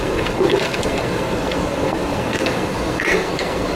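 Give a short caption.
Small plastic and metal clicks and knocks as a trigger-grip dispenser is fitted onto an aerosol solvent can.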